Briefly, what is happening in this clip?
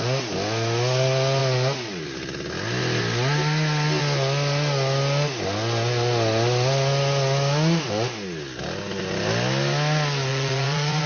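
Chainsaw cutting through wood.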